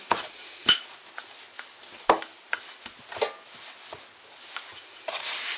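Wooden rolling pin knocking on a block of puff pastry dough on a wooden pastry board, beating it to recompact it after the fold: a handful of irregular knocks, the loudest about a second in and just after two seconds.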